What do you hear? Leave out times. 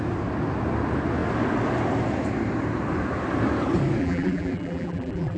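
Street traffic noise: a car passes close by.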